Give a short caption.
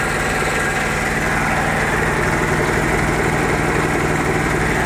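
Puma 3 HP belt-driven twin-cylinder piston air compressor running on test.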